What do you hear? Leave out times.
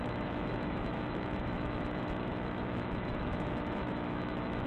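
Electric motor and pusher propeller of a Stratosurfer RC plane running at a steady cruise throttle, a constant drone with fixed tones, mixed with wind. It comes through the plane's low-fidelity onboard FPV audio.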